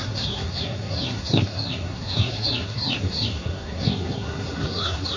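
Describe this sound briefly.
A small bird chirping over and over.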